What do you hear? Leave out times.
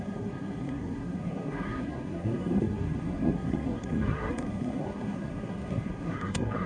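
Fire truck diesel engines. First a steady engine hum with a few short horn toots. After a cut, a fire engine's diesel accelerates hard.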